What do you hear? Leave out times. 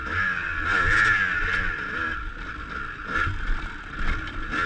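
Dirt bike engine revving up and down as the bike is ridden hard along a rough trail, heard close up from the rider's camera, with a few sharp knocks from bumps.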